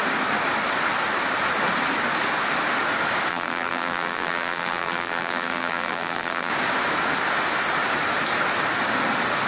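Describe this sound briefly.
Steady rain, an even hiss of falling water.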